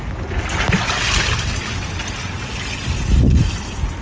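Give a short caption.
Meltwater splashing out of a tipped chest freezer onto dry grass, under wind rumbling on the microphone.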